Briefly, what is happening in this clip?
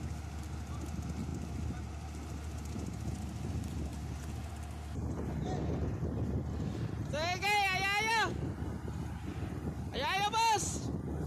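Marine diesel engines running, a steady low drone and rumble.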